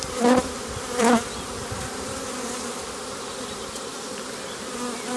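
Honey bees humming around an open hive, with two short, loud buzzes about a second and a second in as bees pass close by.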